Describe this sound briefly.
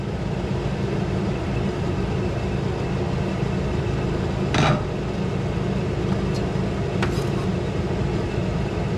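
A steady machine-like hum.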